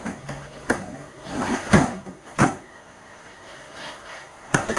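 Skateboard wheels rolling steadily across a floor, broken by several sharp clacks of the board hitting the floor, two of them close together near the end.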